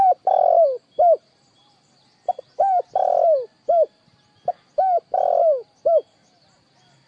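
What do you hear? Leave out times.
Spotted dove cooing.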